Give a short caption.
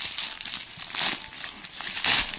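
Plastic courier mailer and bubble wrap crinkling and rustling as hands pull them open around a book.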